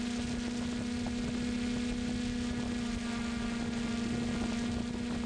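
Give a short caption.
DJI F450 quadcopter's four E300 brushless motors and propellers heard from its onboard camera: a steady, even-pitched buzz.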